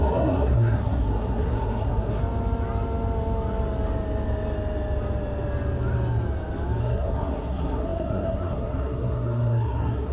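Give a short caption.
Solaris Urbino 18 IV articulated bus, with a DAF diesel engine and Voith Diwa 6 automatic gearbox, accelerating.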